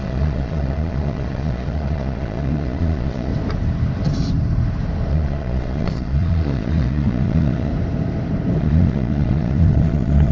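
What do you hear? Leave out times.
Sailboat's inboard engine running steadily under way, a low rumble with a faint steady whine.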